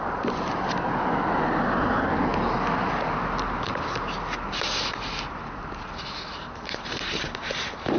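A vehicle passing, its noise swelling and fading over about three seconds, followed by scattered sharp clicks and knocks, the loudest a little past seven and a half seconds in.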